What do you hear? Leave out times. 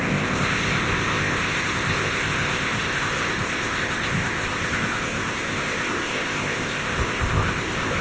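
Heavy rain falling in a thunderstorm, a steady hiss.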